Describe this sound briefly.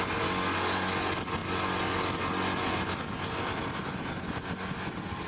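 A boat's engine running steadily with a constant hum, mixed with wind and water noise.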